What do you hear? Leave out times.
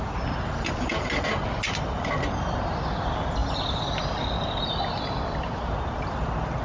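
Outdoor woodland background with birds calling now and then, broken by a few clusters of sharp clicks and knocks.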